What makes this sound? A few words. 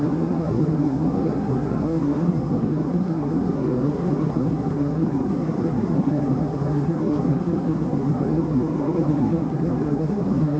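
jet airliner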